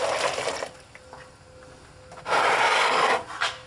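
Just-boiled water being poured out of a metal camp-stove cup, in two spells: the first trails off about a second in, the second, shorter pour comes near the three-second mark.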